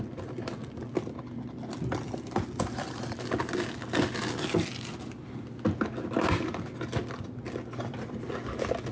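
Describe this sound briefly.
Plastic shrink-wrap crinkling and tearing as it is peeled off a sealed trading card box, with scattered rustles and clicks of the cardboard box being handled.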